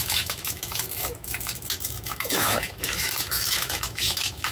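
Trading-card booster pack wrapper crinkling and tearing in irregular crackles as it is being pried open by hand.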